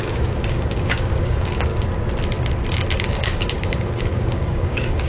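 Ears of corn sizzling in a hot skillet with olive oil, a steady hiss with many small crackles and pops, thickest from about two and a half to three and a half seconds in and again near the end.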